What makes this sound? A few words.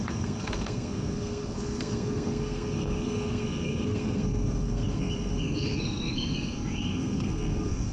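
bird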